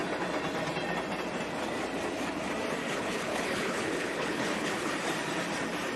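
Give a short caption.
Norfolk Southern freight train's cars rolling past at close range: a steady rumble and clatter of steel wheels over the rail joints, with a faint high whine held under it.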